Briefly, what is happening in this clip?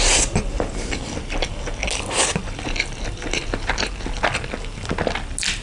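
Close-miked chewing of a mouthful of chicken biryani, with many small, irregular mouth clicks and wet chewing sounds.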